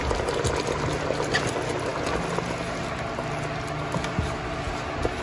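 Beef broth with sliced onions bubbling in a Dutch oven and being stirred with a wooden spoon: a steady liquid bubbling and sloshing, with a few light clicks.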